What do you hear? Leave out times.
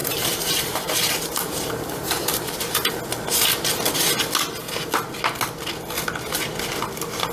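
Packaging of a chicken pot pie being opened and handled by hand: scattered sharp clicks, taps and short rustles of cardboard and plastic.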